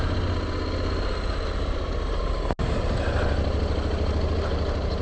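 Motorcycle being ridden slowly through city streets: a steady low engine rumble under wind and road noise on the on-board microphone. The sound drops out for an instant about halfway through.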